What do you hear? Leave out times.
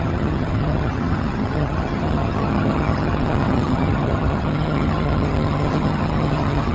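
Vintage city tram at a platform, giving a low steady hum against steady street traffic noise.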